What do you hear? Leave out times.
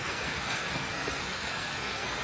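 CNT Motion Systems CNC router running a cutting job on stair stringers, its spindle and dust-extraction suction making a steady rushing noise with small swells.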